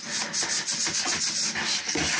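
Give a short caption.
Cardstock paper box being handled and turned over on a work surface.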